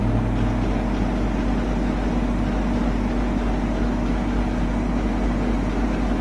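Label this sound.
room hum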